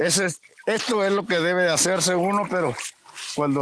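A man speaking, with water trickling and dripping as a wooden adobe brick mold is dipped into a barrel of water to wet it.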